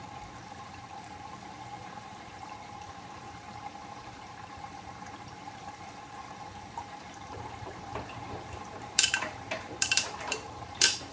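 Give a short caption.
Bosch Serie 8 front-loading washing machine mid-wash: water sloshing in the turning drum over a steady whine from the machine.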